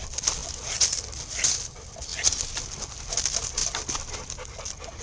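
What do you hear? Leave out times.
A Leonberger dog panting up close, in quick, irregular breaths that ease off briefly a few times.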